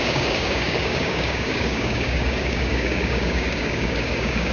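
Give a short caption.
Shallow river water flowing over stones: a steady, even rush.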